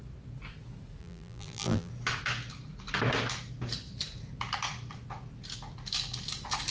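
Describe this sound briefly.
A small hand screwdriver drives M3 screws into a plastic housing, making irregular light clicks and scrapes of the driver tip and screws against the plastic.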